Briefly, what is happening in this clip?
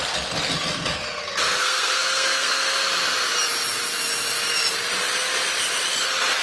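Exact PipeCut 170 electric pipe saw running and cutting through pipe, first steel and later copper.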